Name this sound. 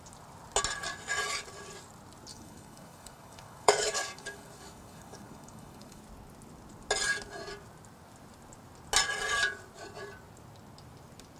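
spoon on pan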